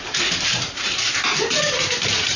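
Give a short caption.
Shiba inu's claws clicking and scrabbling on a wooden floor as it drags and shakes a bath towel.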